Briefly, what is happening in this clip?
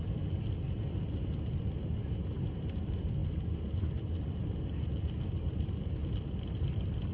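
Airbus A319 jet engines heard from inside the cabin, spooling up to takeoff thrust.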